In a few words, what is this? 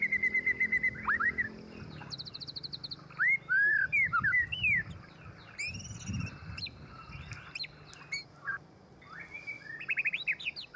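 bird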